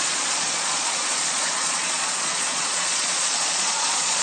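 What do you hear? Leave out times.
Marx tinplate toy diesel train running: a steady whirring, rattling hiss of its electric motor and metal wheels on three-rail tin track, swelling louder a few times as it passes close.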